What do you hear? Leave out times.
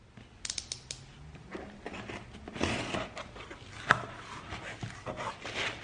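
Paper and cardboard packaging being handled, rustling and scraping irregularly.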